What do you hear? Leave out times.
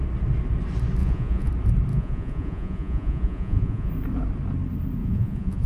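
Car driving through town traffic: a steady low rumble of engine and road noise.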